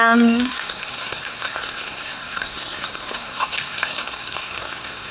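Pork belly sizzling on a grill over a wood fire pit: a steady sizzle with scattered small pops.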